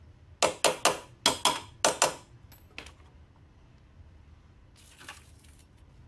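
Six sharp metallic clanks in quick succession about a second in, then two lighter clicks and a brief soft rustle near the end: steel hand tools knocking on the CVT pulley hardware while the scooter's transmission is being dismantled.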